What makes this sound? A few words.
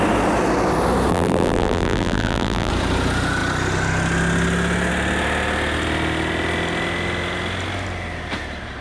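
truck engine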